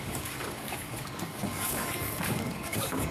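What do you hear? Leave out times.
Cardboard box being opened by hand: rustling and scraping of the cardboard flaps.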